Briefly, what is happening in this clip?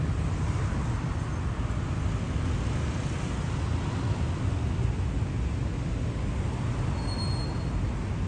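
Busy city road traffic: car and bus engines running and tyres on the road in a steady rumble.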